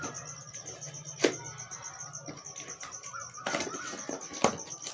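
A small cardboard product box being handled and opened: a few sharp taps and clicks, about a second apart, over a steady high-pitched pulsing trill in the background.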